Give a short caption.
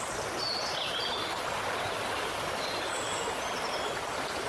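Steady rush of flowing shallow water, with short high chirps of small birds scattered throughout.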